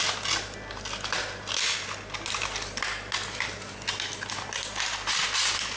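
A sealed cardboard toy box being opened by hand: the seal broken, the flap lifted and the packaging slid and handled, giving an irregular run of scrapes, rustles and crinkles.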